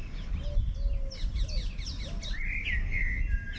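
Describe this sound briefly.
Small birds chirping and singing.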